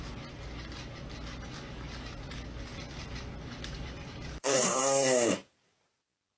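A hairless Sphynx cat lets out one loud yowl about four and a half seconds in. It lasts about a second and wavers up and down in pitch, over faint steady room noise.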